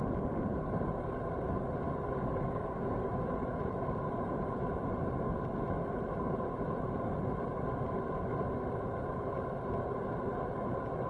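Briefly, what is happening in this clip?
Steady wind rush and road rumble picked up by a camera on a moving road bike.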